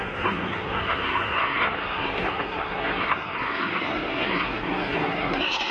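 Jet noise from the Red Arrows' BAE Hawk jets flying past in a nine-aircraft formation, a steady, rushing sound with no breaks.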